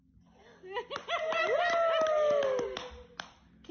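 Hands clapping quickly together with a long drawn-out cheer from more than one voice, starting about half a second in and lasting about two seconds; one or two last claps follow near the end.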